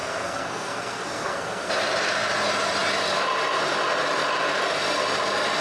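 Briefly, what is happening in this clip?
Metal-cutting circular saw (cold saw) running and cutting through a steel bar clamped in its vice.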